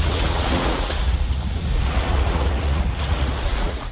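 Small waves washing up on a sandy beach, rising and falling in slow swells, with wind rumbling on the microphone.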